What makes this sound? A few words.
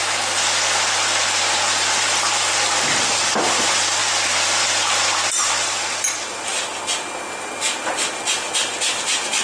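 grater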